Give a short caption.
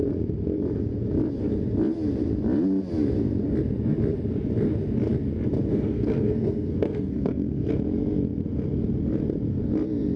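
Motocross bikes racing on a dirt track, several engines revving up and down in pitch at once as they accelerate and shift.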